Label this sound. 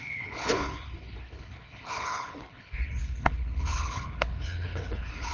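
chicken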